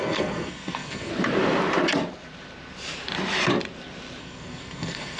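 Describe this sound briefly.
Gear being handled for making coffee: a handful of sharp knocks and clatters with some rustling between them.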